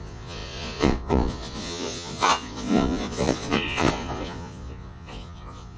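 Sharp knocks: two in quick succession about half a second in, one about two seconds in, and a fourth about three and a half seconds in, with softer shuffling sounds between the last two.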